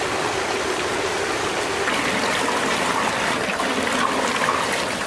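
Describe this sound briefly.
Shallow rocky stream running over stones and a small cascade in a steady rush, with a few faint knocks over it.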